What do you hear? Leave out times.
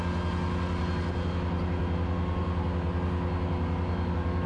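Ventrac 4500Z compact tractor's diesel engine running at a steady throttle while its 72-inch finish mower deck cuts tall grass, heard from inside the enclosed cab. The drone holds an even pitch throughout.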